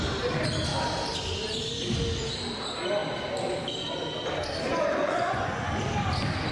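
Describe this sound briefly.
Live basketball game sound in a gymnasium: a ball bouncing on the hardwood court and players' voices calling out, echoing around the hall.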